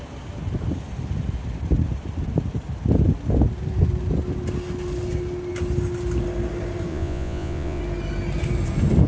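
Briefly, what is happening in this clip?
Road traffic at a level crossing with wind buffeting the microphone.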